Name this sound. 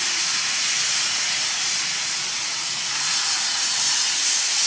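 steam locomotive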